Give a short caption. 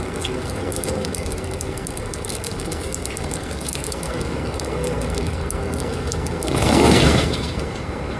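A flock of greenfinches feeding on seed on the ground, a steady scatter of small sharp ticks and clicks from pecking and husking.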